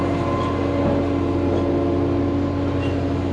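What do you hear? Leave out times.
Diesel engine of a Putzmeister 40Z concrete boom pump truck running at a steady speed, a constant hum with several held tones.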